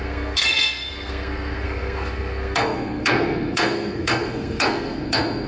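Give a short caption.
Hammer striking steel at the roll-out cylinder's pin mount, with a metallic ring on each blow.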